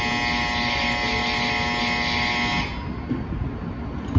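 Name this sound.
departure bell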